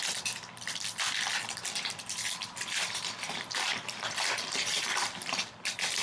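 A foil hockey-card pack wrapper being crinkled and torn open by hand: a quick, irregular run of crackling rustles that stops near the end.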